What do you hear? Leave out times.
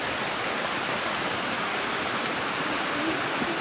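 Steady rush of running water.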